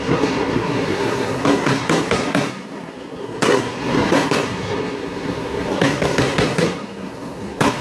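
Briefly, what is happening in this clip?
Willow Box compound firework (a multi-shot barrage cake) firing shot after shot.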